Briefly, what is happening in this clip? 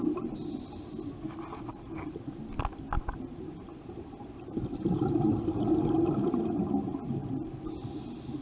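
Scuba diver breathing through a regulator underwater: a short high hiss on each inhale.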